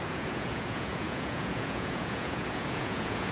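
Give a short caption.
Storm-swollen creek in flood, its muddy water rushing over a low weir and down rocky rapids: a steady, even rush of water that grows gradually louder.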